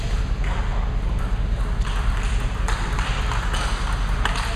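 Table tennis rally: the celluloid ball clicking off the rubber paddles and the table every half second or so, over a steady low hum of the hall.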